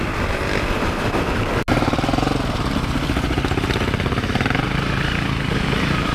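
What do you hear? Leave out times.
Honda CRF250L dual-sport motorcycle's single-cylinder engine running while riding, heard from the rider's own bike.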